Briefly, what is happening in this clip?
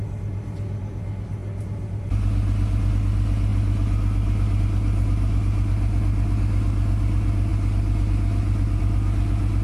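River cruise ship's engines running with a steady, loud low drone heard from the deck while the ship is under way.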